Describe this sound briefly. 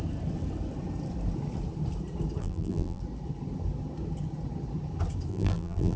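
Car engine and road noise heard from inside the cabin.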